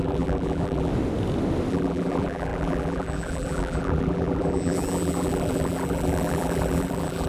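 Wind rushing over the onboard camera's microphone of a small radio-controlled airplane in flight, with the faint whine of its motor and propeller rising and falling in pitch as the throttle changes.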